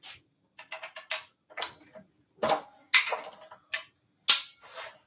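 Metal clicks and clinks of a lathe chuck being handled as its jaws are taken off to fit C jaws: a string of sharp, irregular knocks, several with a short ring.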